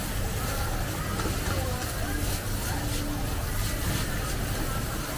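Busy street-stall ambience: a steady low rumble with background voices, and a ladle scraping against a pot as it stirs rice.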